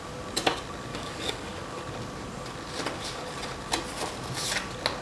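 Folded origami paper petals being pressed and handled, giving several short crackles and rustles, the loudest about half a second in.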